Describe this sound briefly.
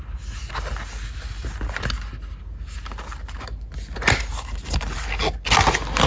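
Hands unwrapping bars of soap: a paper wrapper crinkling and rustling in short, irregular spurts.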